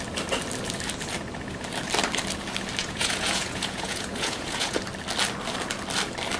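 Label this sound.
plastic bag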